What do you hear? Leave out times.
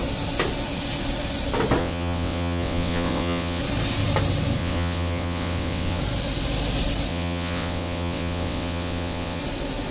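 Gravity-feed paint spray gun hissing steadily as it sprays paint.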